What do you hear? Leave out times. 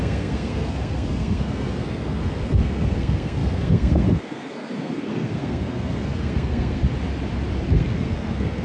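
Wind buffeting the microphone in gusts over the steady wash of ocean surf breaking on a beach.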